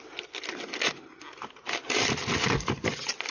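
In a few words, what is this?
rustling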